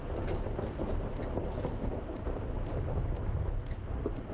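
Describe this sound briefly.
A 4x4 driving along a loose gravel dirt trail: a steady rumble of tyres on gravel and the running engine, with scattered sharp clicks of small stones and rattles.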